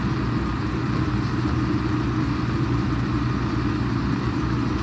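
Air conditioner running with a steady hum and low drone, loud enough to be called "a little too noisy".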